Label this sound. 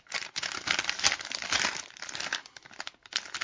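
plastic bag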